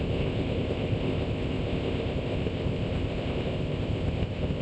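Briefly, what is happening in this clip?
Steady, unbroken roar of wind and engine noise picked up by a camera mounted on an aircraft in flight.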